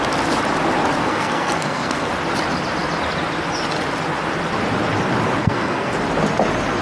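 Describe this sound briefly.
Outdoor background with birds calling, broken by a few sharp knocks and clicks from a wooden plate and a metal lever lemon squeezer being handled.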